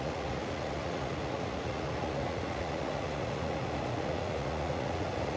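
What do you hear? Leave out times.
A departing train's passenger coaches roll past on the rails in a steady rumble.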